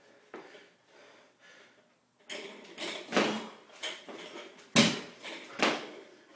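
Barbell loaded with 185 lb of bumper plates being power-cleaned and brought back down: the plates clank on the bar and a heavy thud about two-thirds of the way through as it meets the floor, amid hard, fast breathing.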